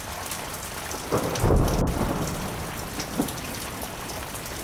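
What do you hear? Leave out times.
Heavy rain falling steadily.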